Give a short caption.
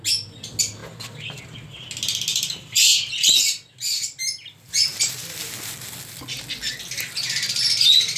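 A flock of small cage birds chirping and chattering in an aviary.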